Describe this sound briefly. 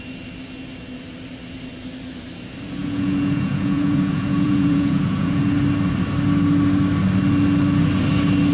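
Launch-pad ambience around the fuelled Space Shuttle.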